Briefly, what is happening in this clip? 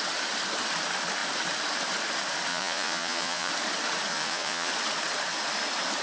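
Shallow, fast-flowing stream rushing and splashing over rocks, a steady sound of running water.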